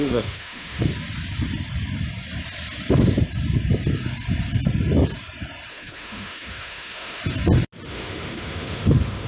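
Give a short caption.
Cyclone wind and rain: a steady hiss of wind-driven rain and wind.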